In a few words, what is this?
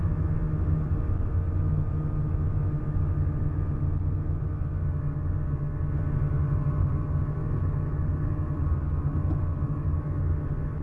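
snowmobile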